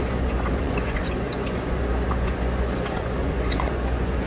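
A 15½-year-old greyhound eating soft, mashed food from a bowl: irregular small wet clicks of chewing, over a low steady hum.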